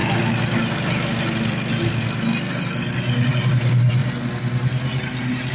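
Custom zero-turn riding mower built on a Toro TimeCutter running steadily while it cuts tall grass, its engine sound easing as the mower drives away, with a brief swell about two thirds of the way through.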